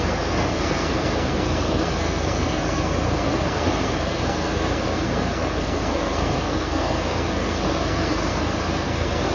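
The Bono tidal bore of the Kampar River surging past the bank, its turbulent, churning water making a steady rushing rumble with no let-up.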